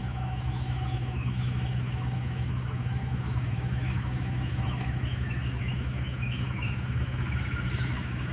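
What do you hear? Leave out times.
Steady high-pitched drone of insects in the undergrowth, over a steady low engine hum.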